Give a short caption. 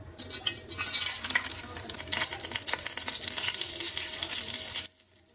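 Dry vermicelli strands dropped by the handful into an empty metal pan.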